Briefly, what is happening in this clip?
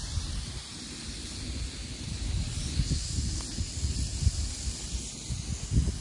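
Wind gusting on the microphone, rumbling irregularly over a steady hiss.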